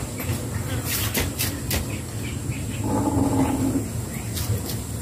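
A few faint sharp clicks, then a short pitched animal call lasting about a second, over a steady low hum.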